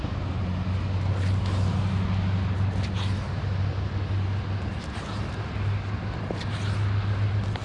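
A steady low engine hum under an even rushing noise, with a few faint clicks here and there.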